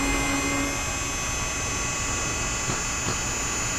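Hart cordless electric screwdriver with a 10 mm socket running steadily as it backs out a bumper-cover bolt: an even motor-and-gear whine.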